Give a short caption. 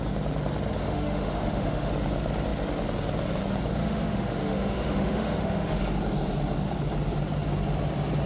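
Three AH-64 Apache attack helicopters flying low and coming in to land: a loud, steady rotor beat mixed with turbine engine noise, with no let-up.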